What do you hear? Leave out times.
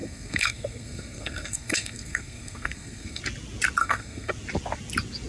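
A person chewing a soft, chewy candy close to the microphone: faint, irregular mouth clicks.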